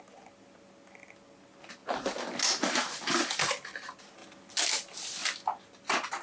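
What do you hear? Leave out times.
Cardboard shoebox being opened, its lid lifted and handled with rustling and scraping in several bursts.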